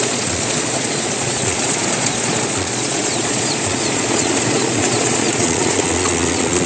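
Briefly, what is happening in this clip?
Steady rain falling, with a few sharp taps standing out from the patter and a bird chirping faintly now and then.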